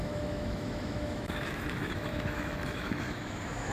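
Steady low rumble and hiss of a large airport terminal's background, with a faint hum. The hiss turns brighter about one and a half seconds in.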